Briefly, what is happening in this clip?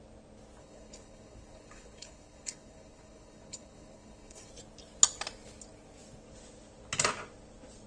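Kitchen counter handling sounds.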